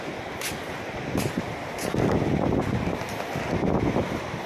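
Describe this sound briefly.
Wind buffeting the microphone in uneven gusts while walking.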